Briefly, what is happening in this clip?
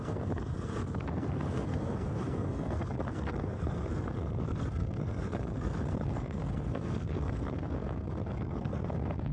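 Steady running noise of a moving road vehicle, engine and tyres, with wind on the microphone.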